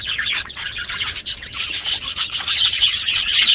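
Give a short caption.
Budgerigars chattering: a continuous, dense stream of quick chirps and warbling.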